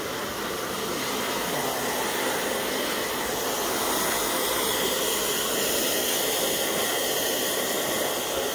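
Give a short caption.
Handheld hair dryer blowing steadily: a rushing hiss with a faint whine, swelling and fading slightly in level.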